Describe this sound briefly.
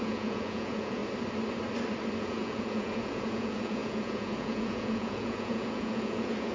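Steady hum and hiss from a TIG welding machine and its water cooler running while welding at about 375 amps, with a couple of brief clicks.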